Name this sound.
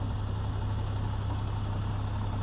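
truck engine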